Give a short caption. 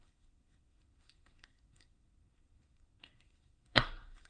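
Tarot deck shuffled by hand: quick card strokes and riffles.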